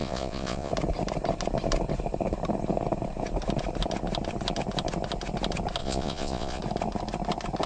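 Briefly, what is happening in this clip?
Cooking at a small gas stove: a metal pan and utensils knock and clink while a spatula works tapioca in a frying pan.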